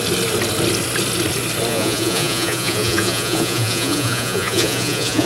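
Tap water running steadily into a sink as someone washes their hands, with faint voices in the background.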